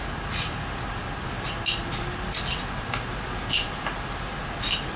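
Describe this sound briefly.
M&M pretzel candies clicking against a ceramic plate as they are picked out one at a time, with small taps as they are set down on a tabletop.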